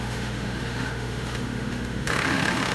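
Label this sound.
wood chipper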